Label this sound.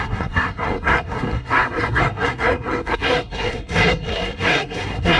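handsaw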